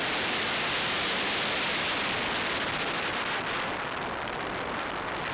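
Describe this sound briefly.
Loud, steady rushing noise of airflow and motor heard from a camera riding on a radio-controlled Super Cub model aeroplane in flight.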